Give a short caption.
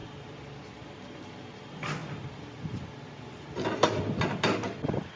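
Metal clanks and knocks as the welded steel shaft is handled in the lathe chuck.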